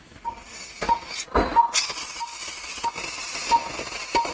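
Operating-room patient monitor beeping with the pulse: short beeps at one steady pitch, evenly spaced about three every two seconds, with a few soft clicks in between.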